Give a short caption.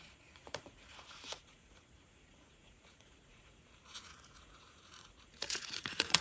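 Washi tape and clear plastic stickers being peeled, crinkled and pressed onto a paper journal page, with light scrapes of a craft knife. Scattered short crackles and rips.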